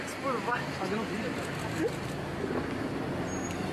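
Scattered shouts from a crowd of photographers over steady street traffic noise, with a car engine idling close by.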